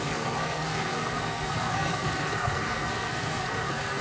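Hailea BF-450 pond pump-aerator running steadily on its weaker summer setting: an even mechanical hum with water churning at the surface.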